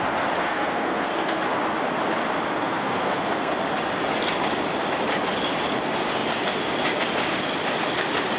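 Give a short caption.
R62A subway train running into an elevated station and slowing to a stop: a steady loud rumble of the cars on the rails, with a thin high squeal from the wheels and brakes in the later part.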